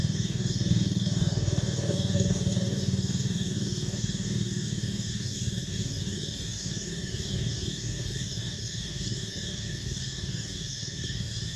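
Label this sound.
vehicle engine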